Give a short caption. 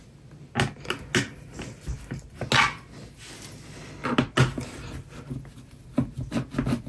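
Phillips screwdriver working the bottom-cover screws of a Dell Precision 3540 laptop: irregular small clicks and taps of the tool and fingers on the plastic case.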